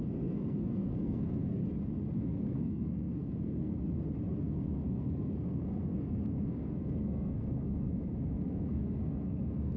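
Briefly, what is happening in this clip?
Cabin noise of an Airbus A321-212's CFM56-5B turbofan engines at takeoff thrust, heard from inside the cabin during liftoff and initial climb. It is a steady, low rush of noise with a faint high whine above it.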